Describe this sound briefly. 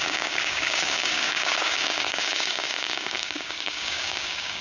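Food going into a smoking-hot wok over a wood fire.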